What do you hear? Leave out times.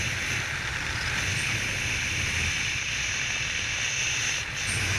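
Steady wind rushing over a helmet-mounted camera as a skydiver flies under an open parachute canopy, with a low rumble beneath the hiss.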